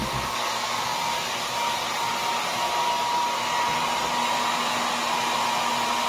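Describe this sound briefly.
Handheld hair dryer running steadily, blowing air to dry a freshly bathed dog's fur.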